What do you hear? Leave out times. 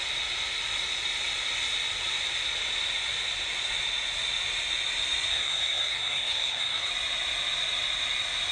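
F-35B fighter's jet engine (Pratt & Whitney F135 turbofan) running on the flight deck: a loud, steady high whine over a continuous rush of jet noise.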